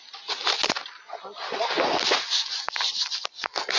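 Handling noise from the recording device being moved: a loud sharp knock about a second in, a rustle, then a quick string of small knocks and clicks near the end.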